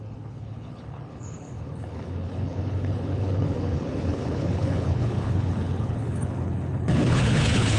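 Toyota Fortuner SUV driving toward a camera on the ground, its engine hum growing steadily louder. About six and a half seconds in there is a sudden loud rush of engine and tyre noise on gravelly sand as it passes directly over the camera.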